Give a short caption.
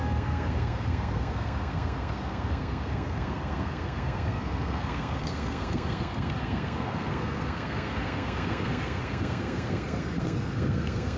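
Street traffic on a city avenue: a steady rumble of passing cars and buses.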